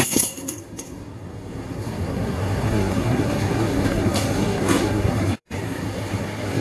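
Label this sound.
cutlery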